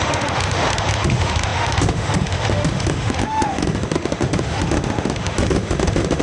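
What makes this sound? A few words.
fireworks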